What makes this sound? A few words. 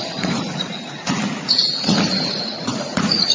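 basketball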